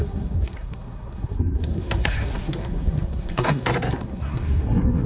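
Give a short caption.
Water sloshing as a hooked channel catfish is netted beside a boat.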